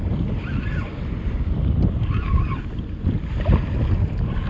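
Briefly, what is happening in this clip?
Strong wind buffeting the microphone in gusts, with waves splashing against a kayak on choppy sea.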